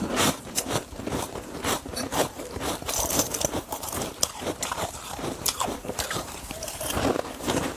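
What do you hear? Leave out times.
Close-miked crunching and chewing of powdery freezer frost, a dense crackle of bites, with a spoon scraping the frost in a plastic tub.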